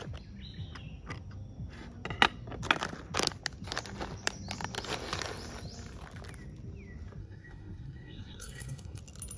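A run of sharp metallic clinks and knocks, densest in the middle, as of gear or utensils being handled. Birds chirp briefly near the start and again near the end.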